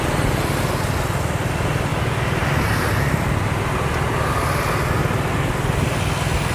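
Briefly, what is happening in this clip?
Steady street traffic heard from a moving motorbike: the engines of the surrounding scooters over a constant low rumble.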